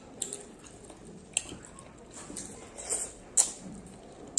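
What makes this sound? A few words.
eating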